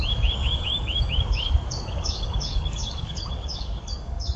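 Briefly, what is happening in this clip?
Songbirds singing: series of short, high, repeated notes and quick trills, over a steady low rumble.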